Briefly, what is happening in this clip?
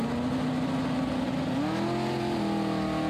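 Drag race car engine revving hard through a burnout, with the rear tyres spinning. The engine note climbs and falls several times.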